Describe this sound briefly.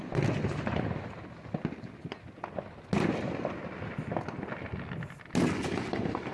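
Distant fireworks going off: a dozen or more sharp bangs at irregular intervals, each trailing off.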